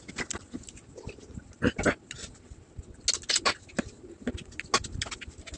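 Close-up mukbang eating sounds: irregular wet smacks and clicks of chewing, and hand-eating of rice and mutton.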